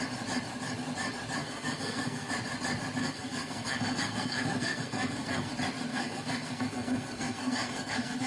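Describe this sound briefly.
Piercing saw cutting brass at a clock wheel held in a vise, the fine blade rasping in a steady run of quick, short strokes.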